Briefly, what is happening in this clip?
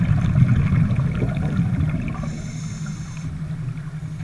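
Scuba breathing heard underwater.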